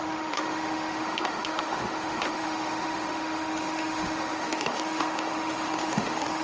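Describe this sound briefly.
A steady hum with scattered light clicks and knocks.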